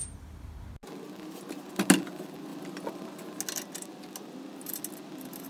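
Light metallic clinks and ticks of a steel cutting blade, washers and nylock nut being handled and fitted over an edger's blade shaft, with one sharper clack a little over one and a half seconds in.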